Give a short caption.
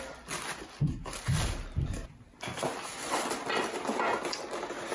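Unpacking a meat grinder: the cardboard box and foam packing are scraped and rubbed and the plastic bag rustles.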